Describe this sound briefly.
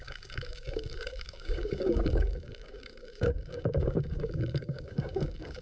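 Water sloshing and gurgling heard underwater as a spearfisher swims over a reef, coming in uneven surges, with a few sharp clicks.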